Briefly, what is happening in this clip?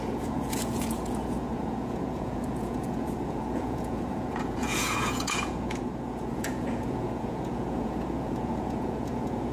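Handling noises at a soldering bench over a steady low hum.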